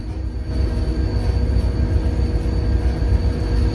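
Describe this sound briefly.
A train running on rails: a heavy low rumble with high wheel squeals coming and going.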